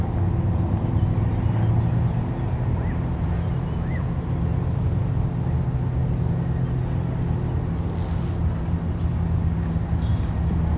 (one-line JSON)
{"title": "Rte du Port, Bourdeau, France - Cloche de Bourdeau", "date": "2020-07-19 12:00:00", "description": "Sonnerie de la cloche de la chapelle de Bourdeau à midi. Beaucoup de bruit de circulation automobile.", "latitude": "45.68", "longitude": "5.85", "altitude": "321", "timezone": "Europe/Paris"}